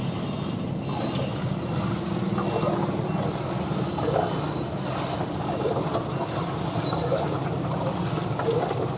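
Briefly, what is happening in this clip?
Busy street traffic: a steady din of passing vehicle engines, with a short horn now and then.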